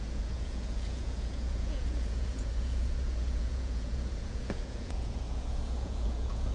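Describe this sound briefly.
Steady low rumble of a moving passenger train.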